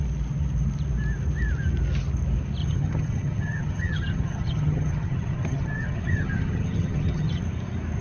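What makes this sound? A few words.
bird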